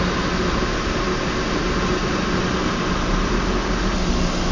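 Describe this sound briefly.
Cotton candy machine running, its spinning head giving a steady motor hum over a constant whir.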